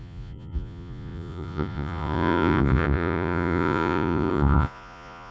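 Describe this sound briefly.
Vintage toy submarine's small motor humming, heard underwater.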